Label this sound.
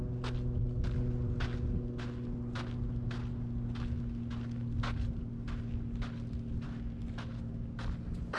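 footsteps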